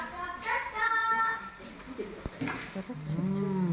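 People's voices without clear words. A high voice holds a couple of sung notes about a second in, and a low voice hums one long note that rises and falls near the end. A single sharp click comes between them.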